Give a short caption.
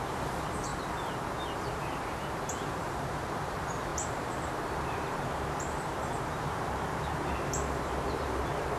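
Steady low hum and hiss of background noise.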